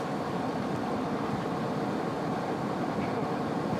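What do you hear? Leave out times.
Vehicle engine idling steadily.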